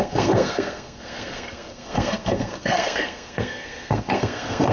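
A series of short, sharp plastic clicks and knocks, about nine, unevenly spaced. They come from a white corrugated plastic drain pipe being handled and pushed into its black fitting in the floor.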